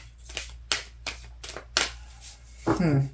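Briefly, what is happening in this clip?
A deck of cards shuffled by hand.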